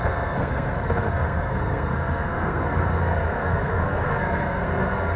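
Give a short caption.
Polaris Sportsman 570 ATV's single-cylinder engine running steadily at trail speed, heard on board, with the tyres rolling over a dirt trail.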